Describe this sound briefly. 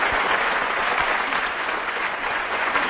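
Audience applauding, a dense patter of many hands clapping that slowly grows quieter.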